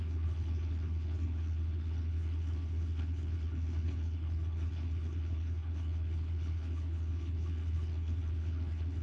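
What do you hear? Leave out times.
Van's RV-4 light aircraft's piston engine and propeller running at steady cruise, heard from inside the cockpit as a loud, unchanging drone with a strong low hum and a hiss above it.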